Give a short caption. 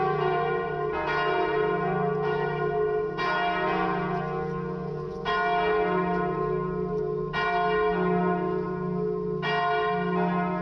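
Swinging church bells, a peal of four tuned D3, D♯3, F3 and G3, ringing together.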